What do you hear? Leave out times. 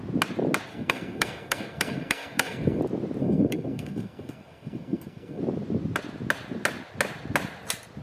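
Hand hammer blows on the wooden gate frame of a garden fence as it is being taken down.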